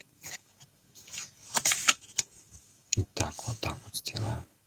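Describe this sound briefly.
Tarot cards being slid across and set down on a flat surface as they are laid out in a row: a string of soft, short swishes and rubs, quiet throughout.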